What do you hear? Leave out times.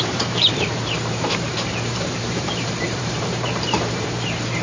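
Young Wyandotte chicks peeping, with short high chirps throughout.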